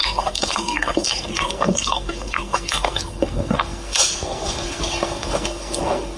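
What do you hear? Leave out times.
Biting and chewing soft, fluffy shaved ice ("cotton ice"): a dense run of small, soft crunches.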